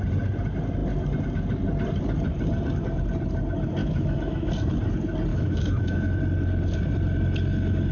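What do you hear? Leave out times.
Messerschmitt bubble car's single-cylinder two-stroke engine running under way, heard from close by with road and wind rumble; the engine note holds fairly steady.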